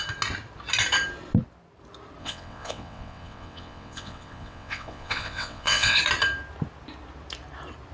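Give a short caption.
Metal spoon clinking and scraping against a plate in a few short bursts, with two sharp thumps.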